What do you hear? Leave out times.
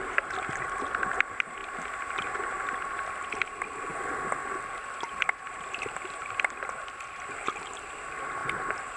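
Underwater sound picked up by a camera.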